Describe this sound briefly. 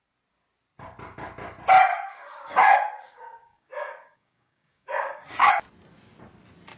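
Dog barking: a few short, loud barks.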